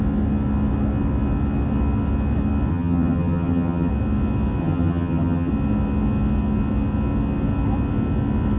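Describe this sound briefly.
Steady cabin noise of an Airbus A320-200 airliner in flight: an even engine drone and rush of air with a constant low hum and fine whining tones, unchanging throughout.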